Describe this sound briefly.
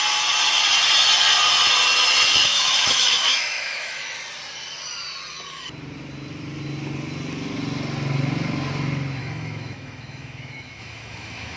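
Hand-held electric circular saw with an edge guide ripping along hardwood timber in several passes.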